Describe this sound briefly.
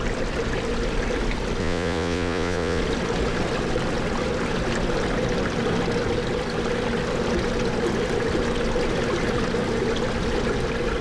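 Water pouring steadily from a pipe into a live-eel tank, a continuous rushing splash.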